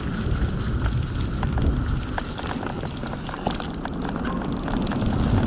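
Mountain bike riding along a trail: a steady low rumble of tyres and wind on the microphone, with many small clicks and rattles.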